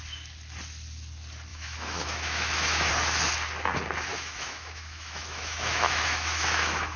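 Soaked yellow HDX sponges being squeezed and kneaded by hand in thick soap suds: wet squelching with fizzing, crackling foam, swelling twice, about two and a half seconds in and again near the end. A low steady hum runs underneath.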